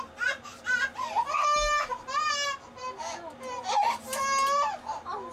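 A baby crying and fussing in a series of high, wavering cries, with a short low thud a little over one and a half seconds in.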